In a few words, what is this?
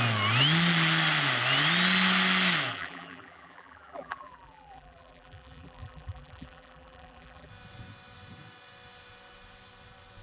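model aircraft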